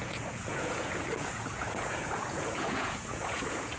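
Calm seawater lapping gently against shoreline rocks, a steady soft wash with a few faint knocks and scuffs.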